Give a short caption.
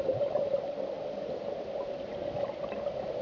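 Muffled underwater sound, picked up through a camera housing: a steady dull hum with some gurgling.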